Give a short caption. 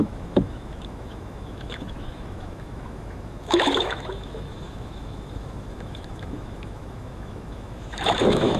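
A hooked zander splashing at the surface while being played on a rod.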